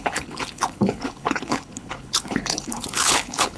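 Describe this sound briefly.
Close-miked crunching and chewing of battered deep-fried chili peppers (gochu-twigim), the crisp batter crackling with each bite, with wet mouth sounds between.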